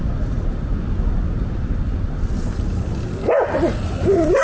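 A dog barking twice near the end, short bending calls over a steady low rumble.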